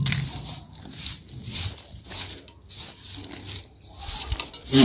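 Short straw hand broom sweeping a dusty stone-and-dirt floor in quick, regular strokes, about two a second. A goat bleats briefly near the end.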